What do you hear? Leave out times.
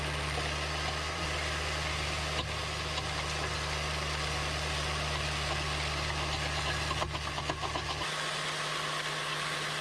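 Electric motors of a scale RC screening plant and its conveyors running with a steady whine, small stones rattling over the vibrating screen and belts.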